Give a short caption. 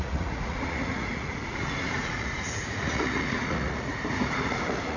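Long freight train of intermodal wagons rolling past at close range: a steady rumble and rattle of wheels over the rails, with a few brief high wheel squeals along the way.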